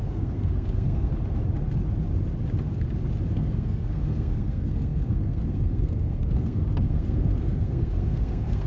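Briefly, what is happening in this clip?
Alfa Romeo Spider V6 heard from inside the cabin, running slowly down a snowy track on snow chains: a steady low rumble of engine and tyre noise.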